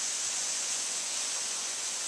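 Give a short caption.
Waterfall pouring off a rock overhang and splashing onto rocks: a steady, even hiss of falling water.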